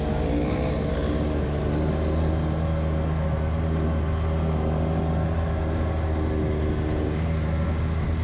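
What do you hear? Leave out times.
Engine of an off-road side-by-side running steadily at a moderate speed.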